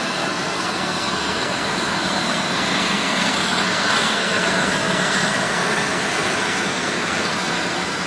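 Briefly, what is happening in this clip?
Steady wash of distant road traffic noise, with no distinct vehicle standing out.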